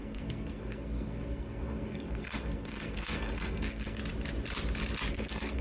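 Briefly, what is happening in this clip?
A 3x3 Rubik's Cube being turned by hand: its plastic layers click and clack in quick runs of twists.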